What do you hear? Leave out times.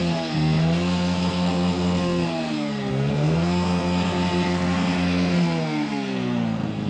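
Hero Honda Passion's single-cylinder four-stroke engine revved hard while the motorcycle stands still.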